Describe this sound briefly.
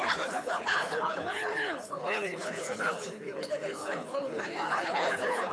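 Several voices talking at once: overlapping chatter with no single clear speaker.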